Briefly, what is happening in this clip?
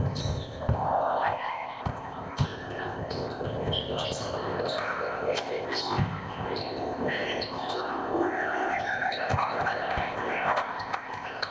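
A basketball bouncing repeatedly on a hardwood gym floor during play, among the voices of players and spectators in a large gymnasium.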